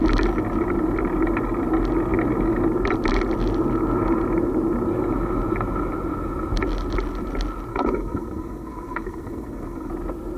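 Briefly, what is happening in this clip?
Riding noise of a two-wheeler heard from a camera mounted on it: a steady hum from the moving machine.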